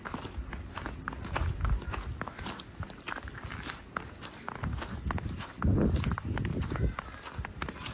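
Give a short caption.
Footsteps of a person walking along a snow-covered village street, a steady run of short steps.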